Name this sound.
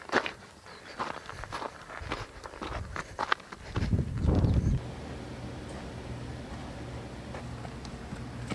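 footsteps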